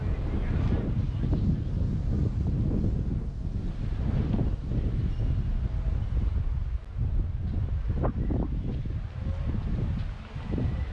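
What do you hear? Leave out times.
Wind buffeting the camera's microphone: a loud, uneven low rumble that rises and falls throughout.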